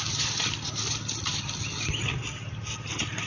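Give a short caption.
Dry leaf litter and brush rustling and crackling in irregular bursts as someone moves through it and works at the ground by hand.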